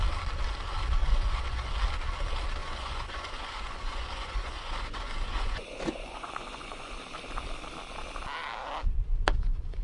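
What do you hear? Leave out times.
Hand-cranked burr coffee grinder crunching whole coffee beans in a steady grinding noise.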